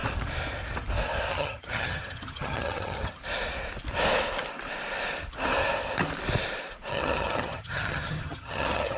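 Votec 29er mountain bike ridden along a rough trail: a steady rush of tyre, wind and frame-rattle noise that surges and dips about every two-thirds of a second, with two sharp knocks about six seconds in.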